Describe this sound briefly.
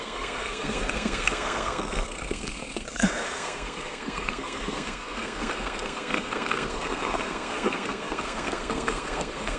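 Mountain bike riding over a dirt singletrack: steady tyre noise over dirt and rocks, with the bike rattling and a few sharp knocks.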